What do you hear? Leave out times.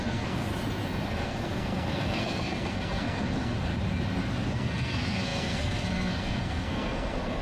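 BNSF intermodal freight train's double-stack container cars and trailer-carrying cars rolling past, steel wheels running steadily on the rails.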